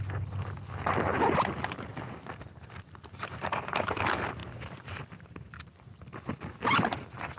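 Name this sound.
rustling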